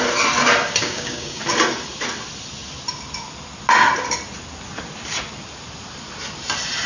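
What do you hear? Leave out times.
Metal mess-kit pot, lid and stove windscreen of a Swedish M40 stove set clanking and clinking as they are lifted apart and set down, a string of short knocks.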